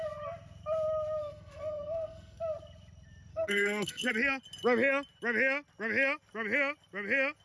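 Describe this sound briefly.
A pack of rabbit hounds baying on a rabbit's trail, the voices fainter through most of the stretch.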